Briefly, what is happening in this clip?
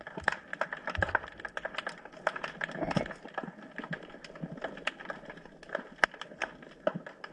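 Underwater crackle of many small, irregular clicks from snapping shrimp, with a few dull low thumps scattered through it.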